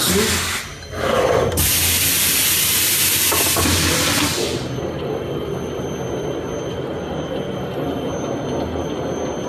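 CNC router's automatic tool change: compressed air hissing at the spindle as the tool holder is released and clamped, broken by a short pause about half a second in, then hissing again for about three seconds with two sharp clicks near its end. After that the hiss stops and only a quieter, steady machine hum is left as the head moves away with the new tool.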